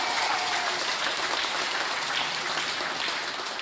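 Crowd applause: many people clapping together, thinning out near the end.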